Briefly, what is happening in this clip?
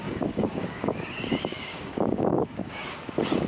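Electric Kyosho Ultima 2WD RC buggy driving and turning on loose dirt: a motor and gear whine that rises and falls with the throttle over a steady crackle of tyres on the dirt.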